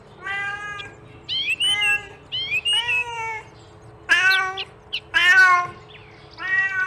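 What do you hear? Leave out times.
Domestic cat purring, a low rhythmic pulsing.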